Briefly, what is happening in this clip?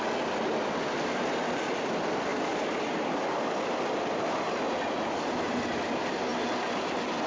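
Freight cars of a mixed freight train rolling past at close range: a steady, loud rumble and clatter of steel wheels on rail joints. A faint, thin wheel squeal runs underneath.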